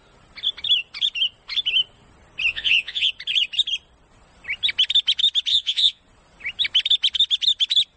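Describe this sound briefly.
Sooty-headed bulbuls calling in a noisy chatter of quick repeated notes.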